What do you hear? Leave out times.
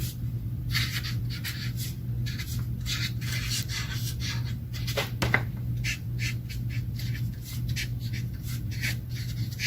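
Dry-erase marker writing, its felt tip giving quick, irregular squeaky scratches as the letters are drawn, faint over a steady low hum.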